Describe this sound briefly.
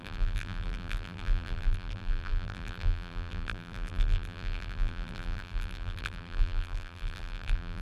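Wind buffeting an action camera's microphone while a windsurf board sails through choppy water, the water rushing and slapping along the hull.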